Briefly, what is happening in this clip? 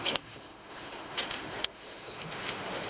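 Footsteps on a dirt forest trail and the rustle of a hand-held camera as hikers walk.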